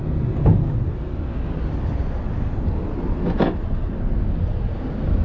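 Steady outdoor street noise: a low rumble of road traffic, with two short sharp knocks, about half a second in and about three and a half seconds in.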